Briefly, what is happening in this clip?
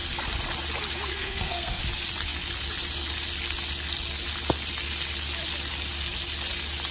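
Steady rush of water from splash-pad fountains and a churning jetted pool.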